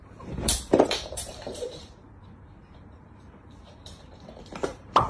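A few sharp knocks and clatters: a quick cluster about half a second in, and two more near the end.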